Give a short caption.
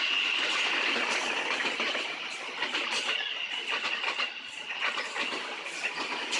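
Electric commuter train passing close by, its wheels clacking quickly over the rail joints with a steady high-pitched tone running over the rumble.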